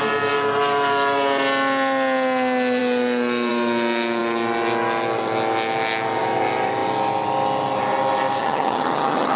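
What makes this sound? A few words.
model aircraft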